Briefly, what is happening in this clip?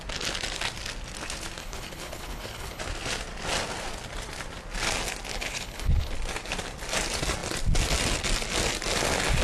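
Clothing rustling and crinkling in irregular bursts as garments are handled and pulled on, with a couple of sharp clicks and one dull thump.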